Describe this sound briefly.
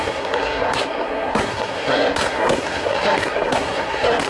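A 36-shot, 20 mm black-powder cake (roman candle battery) firing.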